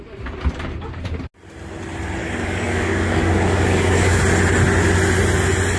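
Engine noise on an airport apron: a steady rumble with a low hum, starting after a sudden cut about a second in, building to its loudest a little past the middle and easing slightly near the end. Before the cut, softer shuffling ambience.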